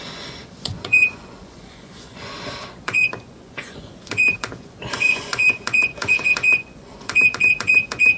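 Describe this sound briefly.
Control-panel button beeps from a Sharp ES-GE7B top-loading washing machine as its settings are keyed in, each short high beep with the click of the button.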